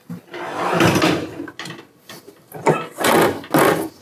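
Hotronix Fusion IQ heat press being closed: the loaded lower platen slides back in on its drawer rails with a rumbling scrape, then the upper heat platen is swung over and clamped down, with clicks and a loud clunk near the end.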